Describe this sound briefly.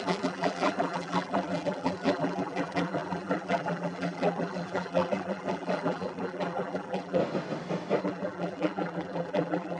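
Steam locomotive hauling a train of coaches away, its exhaust beats and steam hiss in a quick even rhythm, fading steadily as the train recedes.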